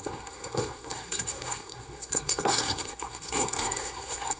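Homemade glue slime being kneaded and squeezed by hand in a bowl: faint sticky squelches and small clicks, with one louder squelch about two seconds in.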